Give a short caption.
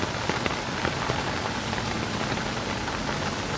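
Steady rain, a continuous hiss with many small sharp ticks of drops landing.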